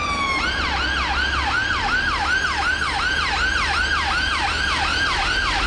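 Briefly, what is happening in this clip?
London Ambulance Service sirens.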